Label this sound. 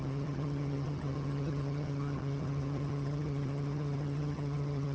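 helicopter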